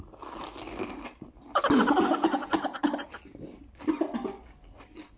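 Crisp pani puri shells being bitten and chewed, with crunching in short bursts. About one and a half seconds in comes a louder, voice-like sound lasting about a second.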